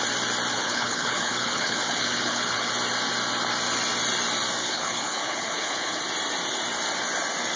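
Aquarium pump running: a steady hum under an even water hiss, with a brief knock near the end.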